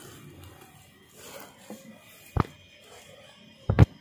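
Hands handling parts on a scooter engine: quiet rustling, one sharp knock about two and a half seconds in, and a louder double knock about a second later.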